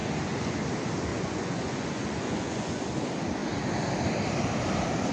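Ocean surf washing steadily onto a sandy beach, mixed with wind rumbling and buffeting on the microphone.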